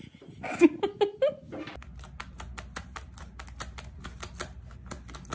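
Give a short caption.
A short burst of noise and a few brief cries that glide up and down in pitch.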